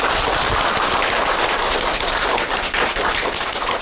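Studio audience applauding: many hands clapping together in a dense, steady patter.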